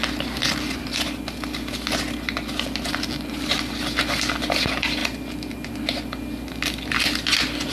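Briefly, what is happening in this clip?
A sheet of origami paper rustling and crinkling as it is folded and creased by hand, in many short, scattered crackles. A faint steady hum lies underneath.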